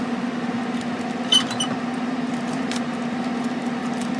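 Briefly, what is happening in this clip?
Plastic mushroom grow bags crinkling in two bursts as they are handled, over a steady low hum.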